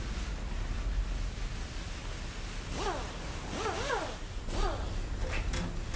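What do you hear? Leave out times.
A hatchback tailgate being lifted open and lowered.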